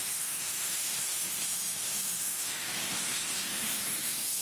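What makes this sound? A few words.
steam locomotive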